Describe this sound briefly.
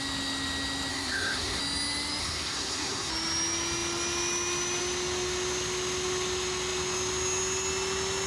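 Thunder Tiger Mini Titan electric RC helicopter spooling up.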